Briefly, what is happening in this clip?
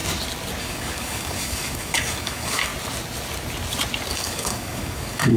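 Clear plastic bag and soft foam sleeve rustling and crinkling as a camcorder is slid out by hand.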